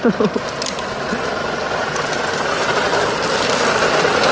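Hard plastic wheels of a children's trike rolling and rattling on wet asphalt as it coasts downhill, the noise growing steadily louder as it comes closer. A brief shout comes just after the start.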